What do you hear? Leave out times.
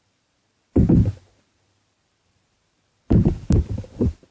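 Plastic water bottle thudding down on a table in bottle flips.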